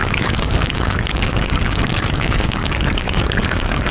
Walking Holme Sinkhole
Against the wall